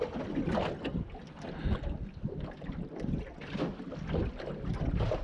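Wind buffeting the microphone in irregular gusts, with water lapping against a small aluminium boat.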